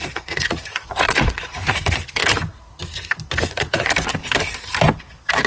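Hard plastic interior trim panel and its wiring being handled: irregular clicks, taps and light rattles as the USB adapter's wires are fed through the panel, with a few sharper knocks about one and a half, two and a half and five seconds in.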